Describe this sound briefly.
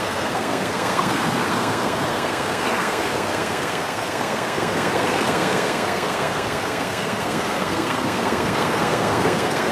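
Gentle sea surf washing onto the shore.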